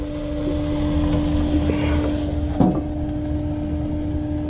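Portable propane grill burning at full gas under its closed lid: a steady burner hiss with a steady low hum under it. A short knock comes just under three seconds in.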